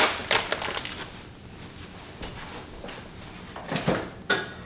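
Plastic food packaging crinkling briefly at the start as groceries are handled, then a quiet stretch with a couple of light knocks and a short rustle near the end.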